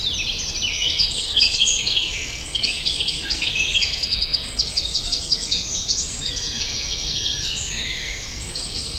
Soundscapes > Nature
250418 10h28 Gergueil West ORTF
Subject : Forest ambience west of Gergueil. Date YMD : 2025 04 18 near 10h28 Location : 47.2381430731398, 4.801396961323667 , Gergueil 21410, Côte-d'Or, Bourgogne-Franche-Comté. Weather : Half grey, half clear sky 11°C ish, small breeze. Processing : Trimmed and Normalized in Audacity. Notes : I was behind the mic when recording. May hear a tad human noise here and there.
FR-AV2, Forrest, field-recording, Bourgogne-Franche-Comte, April, Environment, Birds, NT5, Gergueil, Rode-NT5, Nature, 21410, Forest, Bird, ORTF, Tascam, country-side, 2025, France, Cote-dor, windless